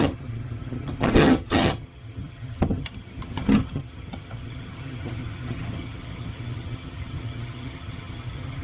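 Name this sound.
hand tools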